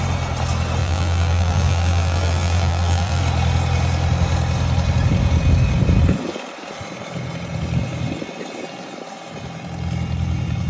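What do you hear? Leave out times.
1957 Farmall 350 tractor's four-cylinder engine running as the tractor is driven over gravel.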